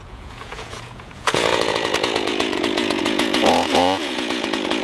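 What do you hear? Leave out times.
STIHL MS 201 top-handle two-stroke chainsaw being started and run.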